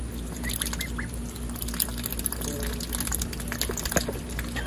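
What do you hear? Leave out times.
A flock of young ducks calling softly with short, scattered calls while they feed, bills dabbling in the water dish.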